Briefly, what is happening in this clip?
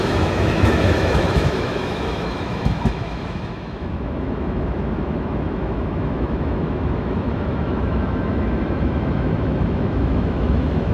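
Train running on the rails with a steady low rumble.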